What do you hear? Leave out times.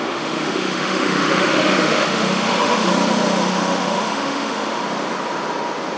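A motor vehicle passing.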